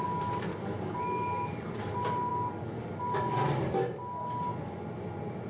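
Belarusbank ATM beeping, one short mid-pitched beep about once a second, five times, stopping about four and a half seconds in, over a low steady hum. A few clicks come near three and a half seconds in, as its side buttons are pressed.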